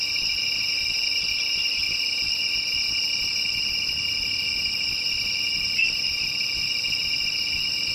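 Steady chorus of night insects such as crickets, a continuous high trill, with one brief louder chirp about five and a half seconds in. No eruption sound is heard.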